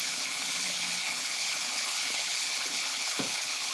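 Meat and tomatoes sizzling in hot oil in a metal pot, a steady hiss, with one light knock a little over three seconds in.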